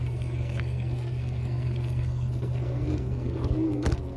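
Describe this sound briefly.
iSinwheel S9 Max electric scooter under way.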